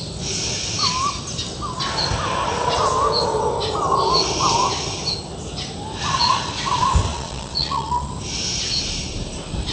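Tropical forest ambience: a bird gives a run of short, looping calls in two bouts, over a steady high insect hum and a faint chirp repeating a little more than once a second. A soft low thump about three quarters of the way in.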